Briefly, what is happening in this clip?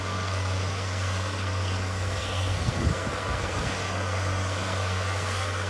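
Tractor engine running steadily while ploughing a field, heard from a distance as a constant low drone.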